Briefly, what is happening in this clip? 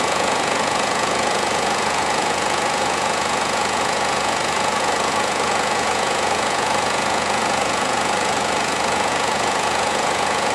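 Film projector running: a steady mechanical whirr and clatter that does not change.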